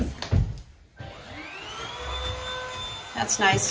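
A few soft footfalls, then a small electric motor spins up with a whine that rises in pitch for about a second and then runs steadily. A voice comes in over it near the end.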